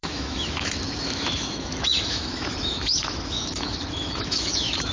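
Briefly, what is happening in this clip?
Small birds chirping and calling again and again, with several sharp, quick call notes, over a steady low outdoor background rumble.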